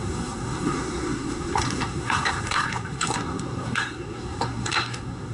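Hand ratchet and socket loosening the 16 mm lower-unit nuts on an outboard: about a dozen sharp metallic clicks and clinks, spaced unevenly, the loudest about four and five seconds in.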